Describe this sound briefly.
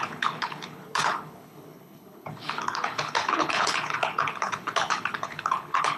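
Rapid typing on a computer keyboard in two runs of quick keystrokes. The first ends with a single sharper key press.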